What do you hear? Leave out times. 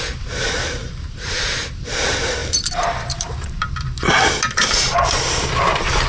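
Metal brake parts being worked by hand on a truck's drum brake: irregular clinks, knocks and scrapes as the brake shoes and springs are wrestled into place without a spring tool. Heavy breathing from the effort and a steady low hum run underneath.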